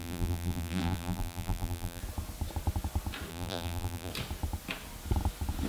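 Plastic child-safety covers being pushed into a power outlet's pin holes: a few light plastic clicks, about a second in and again around four to five seconds, over soft rustling handling noise.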